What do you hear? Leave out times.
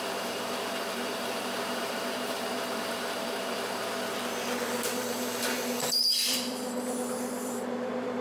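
Old Monarch engine lathe running under power with a steady gear hum while a carbide insert turns down a round bar of mystery metal in light cuts.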